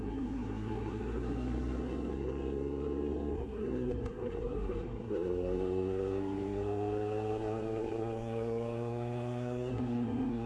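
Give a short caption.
Kawasaki Z900RS inline-four running through a Misty Kintaro short aftermarket exhaust as the bike is ridden. The engine note climbs and drops in pitch several times, with a few sudden breaks where the rider changes gear.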